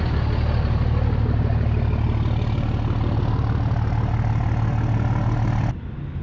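Dodge Ram 2500's 5.9-litre Cummins turbo-diesel inline-six running steadily as the truck creeps forward at low speed. Its sound drops off sharply about five and a half seconds in.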